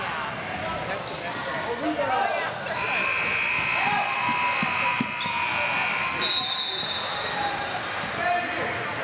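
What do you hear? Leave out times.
Basketball game in a large gym: the ball bouncing on the hardwood court among the overlapping voices of players and spectators, all echoing through the hall.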